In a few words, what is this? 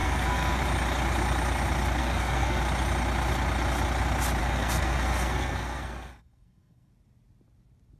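engine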